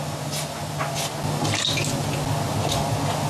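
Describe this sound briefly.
Home-kitchen cooking sounds: water splashing, pots, pans and utensils knocking and clinking, and food being stirred in a pan.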